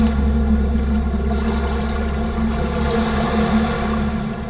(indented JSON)
{
  "title": "Galatas, Crete, in the tube",
  "date": "2019-05-02 14:20:00",
  "description": "a tube for rainwater in concrete",
  "latitude": "35.51",
  "longitude": "23.96",
  "altitude": "3",
  "timezone": "Europe/Athens"
}